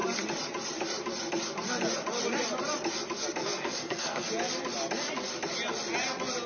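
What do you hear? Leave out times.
Power hacksaw cutting a flat metal work piece: a steady, evenly repeating rasp of the blade working through the steel.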